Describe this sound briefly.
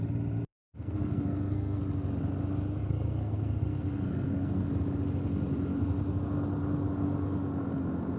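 Snowmobile engine running steadily, heard from the machine's own seat: a held drone whose pitch wavers a little, over a low rumble.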